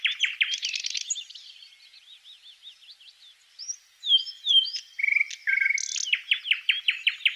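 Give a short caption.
Songbirds singing from a recorded nature-sound backdrop: several bouts of fast trills mixed with short chirps, separated by brief pauses.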